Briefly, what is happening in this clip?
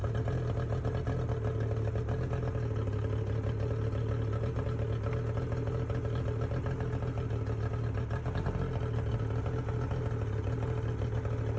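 1991 Yamaha 50 hp two-stroke outboard, its rebuilt carburettors linked and synced, idling steadily on a garden-hose water supply.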